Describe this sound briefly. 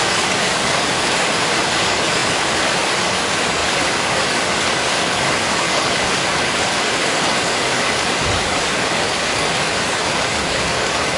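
Heavy rain falling steadily onto a concrete street, an even, unbroken hiss.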